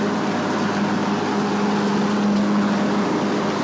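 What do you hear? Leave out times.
Craftsman LT2000 riding lawn tractor engine running steadily while mowing, its 42-inch mower deck engaged.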